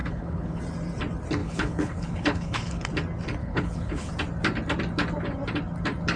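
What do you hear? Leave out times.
Chickens moving about a plastic coop, pecking and scratching.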